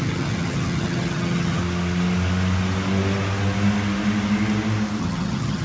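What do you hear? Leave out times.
A motor engine running with a steady low hum.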